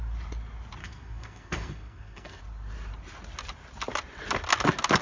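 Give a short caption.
Footsteps scuffing and clicking on gritty paving, with rustle from handling the phone and a plastic toy blaster.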